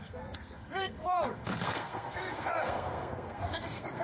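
A single sharp black-powder shot about one and a half seconds in, ringing out briefly. Around it come repeated short calls whose pitch rises and falls.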